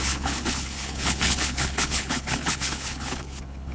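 Hand scrub brush scrubbing back and forth on the seat of a plastic patio chair: a quick run of rasping strokes that stop shortly before the end.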